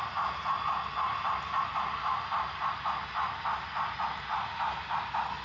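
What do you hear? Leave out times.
Sound-equipped HO scale steam locomotive running, its speaker giving a steady rapid chuffing over a low rumble.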